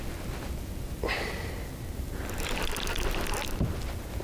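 A small channel catfish being reeled in on a rod from a kayak: a burst of crackly, splashy noise from about two and a half seconds in, ending in a short dull knock, over a low steady rumble.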